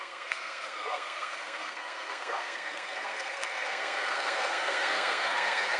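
Electric RC trucks (a Traxxas Summit, a Himoto Mastadon and a scale crawler) driving over gravelly dirt: motor and gear whine with tyres grinding on gravel. It grows steadily louder as one drives close.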